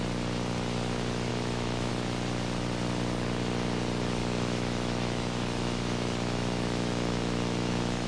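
Steady electrical hum with a stack of even overtones over tape hiss, unchanging until it cuts off sharply near the end.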